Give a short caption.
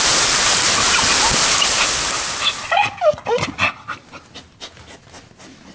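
A steady hiss fades out.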